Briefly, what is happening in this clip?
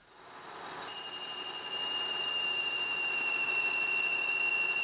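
Metal lathe turning a steel shaft.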